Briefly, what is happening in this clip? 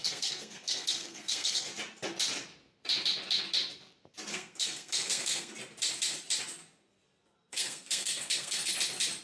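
Manual typewriter being typed on quickly.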